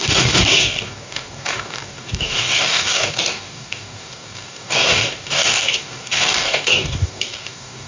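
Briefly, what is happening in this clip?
Plastic instant-noodle wrappers crinkling as the packets are handled and emptied.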